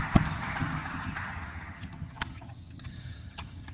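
Scattered applause from a small audience of about thirty, thinning out and fading over the first two seconds, with only a few isolated claps or taps after that.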